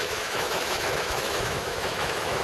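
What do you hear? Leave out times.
A large crowd tramping across packed snow: many footsteps crunching at once, blending into a steady, even wash of noise.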